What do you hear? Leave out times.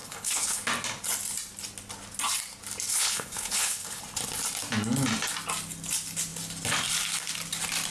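Paper gum wrappers crinkling and tearing in rapid, irregular crackles as pieces of Hubba Bubba bubble gum are unwrapped by hand.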